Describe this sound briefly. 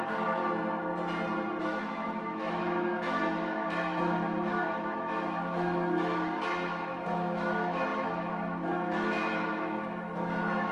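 The four swinging church bells of the Rorschach Reformed church, cast by Rüetschi of Aarau in 1904 and tuned F° A° c' f' as an F-major chord, ringing together in full peal. The strokes overlap continuously over a lingering deep hum.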